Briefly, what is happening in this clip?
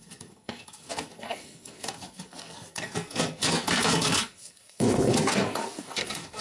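Gloved hands handling a desktop computer's motherboard and sheet-metal chassis parts.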